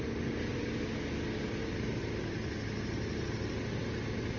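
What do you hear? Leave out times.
4x4 vehicle's engine running steadily on a muddy off-road track.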